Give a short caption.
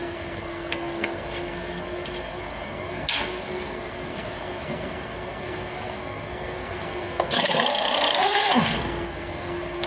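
Hand work under a lifted van's transmission during a clutch job: scattered sharp metal clanks and knocks of tools and parts over a steady workshop hum.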